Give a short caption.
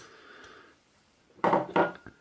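Small glass bowls knocking on a wooden tabletop as they are handled and set down.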